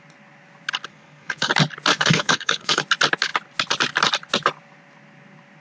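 Typing on a computer keyboard: a couple of quick clicks about a second in, then a rapid run of keystrokes lasting about three seconds that stops near the end.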